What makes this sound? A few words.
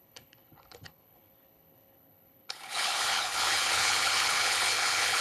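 electric drill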